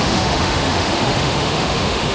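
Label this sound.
spillway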